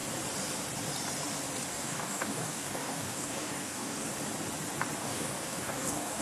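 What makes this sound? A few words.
noise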